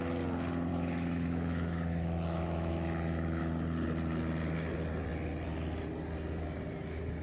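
Piper J-3 Cub's engine and propeller running at full power as the plane lifts off from the rack on top of a pickup truck and climbs away, a steady engine note that fades slightly near the end.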